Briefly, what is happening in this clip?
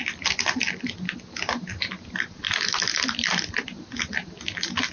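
Thin clear plastic wrapping crinkling and crackling in irregular bursts as two pens are handled and one is pulled out of its wrapper.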